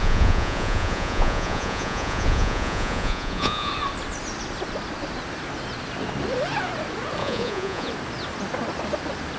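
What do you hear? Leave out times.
Free-roaming chickens clucking and small birds chirping now and then over a steady background hiss.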